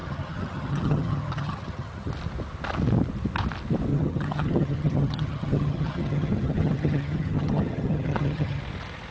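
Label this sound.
wind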